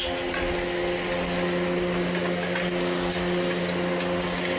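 Socket ratchet clicking in scattered, irregular ticks as a bolt holding the log splitter's work table is turned, over a steady hum.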